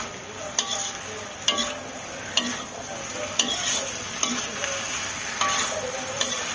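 Metal spatula scraping and clanking against an aluminium wok while stir-frying flat rice noodles, over a steady frying sizzle. Sharp clanks come about once a second.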